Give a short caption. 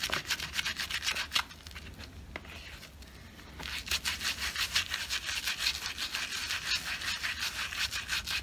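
Wet, soapy makeup-brush bristles scrubbed rapidly back and forth over the ridged surface of a silicone brush-cleaning pad, a fast rubbing rasp.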